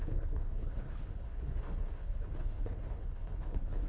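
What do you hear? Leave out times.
A person thrown in an aikido kokyunage landing in a breakfall on a wrestling mat.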